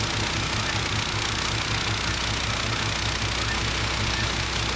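John Deere 1032 snowblower, repowered with a 16 hp PowerMax engine, running steadily under load while it churns and throws snow. The engine note pulses evenly under a steady hiss.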